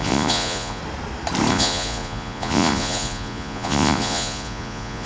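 25cc weed whacker engine being pull-started: five pulls on the recoil starter about a second apart, each a short whirring zip as the engine turns over without catching.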